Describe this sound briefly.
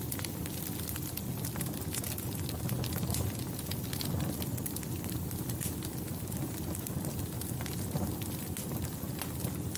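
Wood fire crackling in a fireplace: a steady low sound of burning, with sharp pops and snaps at irregular intervals.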